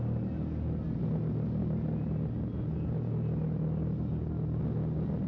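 Steady loud low rumble with a droning hum, as of a motor running.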